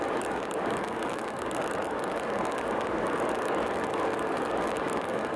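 A car driving at highway speed: steady tyre and road noise.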